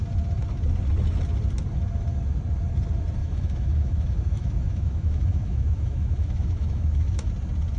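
Steady low rumble of a car travelling at highway speed, heard from inside the cabin: road and engine noise, with two faint ticks.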